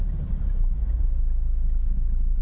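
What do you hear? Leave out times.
Car interior noise while driving slowly.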